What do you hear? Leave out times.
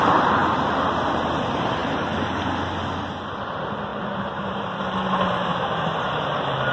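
Diesel engines and tyres of articulated lorries. A curtainside lorry pulls away close by and fades.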